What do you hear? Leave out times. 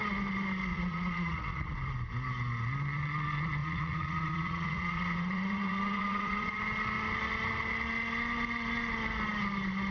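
Rotax Max Junior 125cc two-stroke kart engine heard from on board, revs climbing steadily along the straights and dropping sharply several times as the kart brakes for corners.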